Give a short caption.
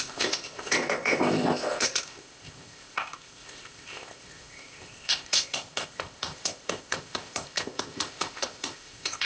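A spoon tapping the shell of a boiled egg in a china egg cup, cracking it.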